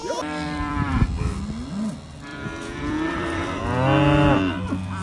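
Beef cows mooing: long, drawn-out calls from several cows in the herd, one after another and partly overlapping, with a new call starting near the end.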